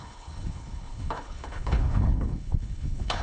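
Automatic farm gate's lock clunking as it engages on the closed gate: three sharp knocks about a second and a half to two seconds apart, the first with a brief metallic ring. Wind rumbles on the microphone through the second half.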